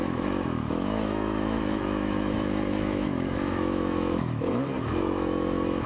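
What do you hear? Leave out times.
Motocross dirt bike engine heard from on board, its pitch rising and falling over and over as the rider works the throttle and shifts gears around the track.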